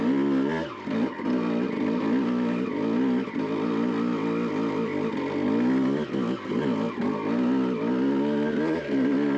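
Honda CR250 single-cylinder two-stroke dirt bike engine chugging at low revs under load up a steep climb. Its pitch wavers up and down as the rear tire grabs the dirt, with brief dips a few times.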